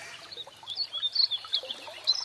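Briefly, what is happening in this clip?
Birds chirping over quiet open-air rural ambience.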